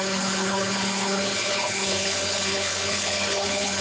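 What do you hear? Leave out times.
Corded random orbital sander running steadily as it is worked along pine boards.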